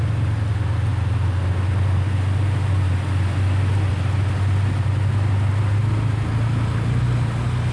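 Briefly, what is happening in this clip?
Steady low drone of a vehicle engine running, under the even hiss of heavy rain pouring onto a flooded road, heard from an open-sided vehicle.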